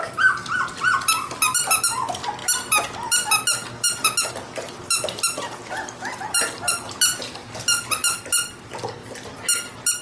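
Young Gerberian Shepsky (German shepherd–husky mix) puppies whimpering and squeaking: many short, high-pitched cries in quick clusters, mixed with longer sliding whines, one rising at the very start.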